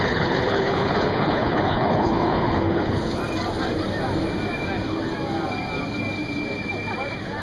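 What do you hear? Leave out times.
Steel roller coaster train running along its track, a continuous rumble, with voices around it.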